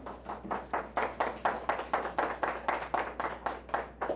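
Hand clapping from a small group of people, with distinct claps coming about five a second, building over the first second and dying away near the end.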